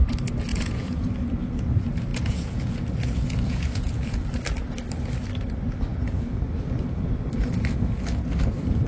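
Ship's machinery running with a steady low hum and rumble, with scattered light clicks over it.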